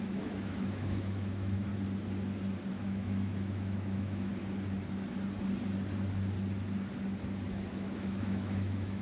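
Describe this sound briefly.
Motor cruiser's Volvo Penta inboard engine running steadily under way: a loud, even, deep drone.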